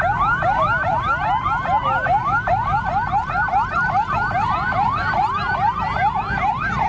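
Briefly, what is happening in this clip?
Ambulance siren in a fast yelp.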